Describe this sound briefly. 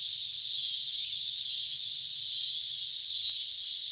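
Evening insect chorus: a steady, high-pitched, shrill buzzing drone of many insects.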